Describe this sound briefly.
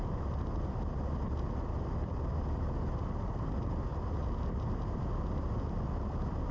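Cessna 172's engine and propeller running steadily in flight, a constant drone with airflow noise.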